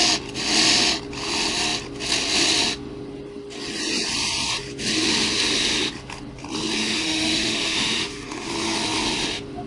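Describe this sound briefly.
Powermatic wood lathe running with a steady hum while a bowl gouge cuts a spinning square walnut bowl blank.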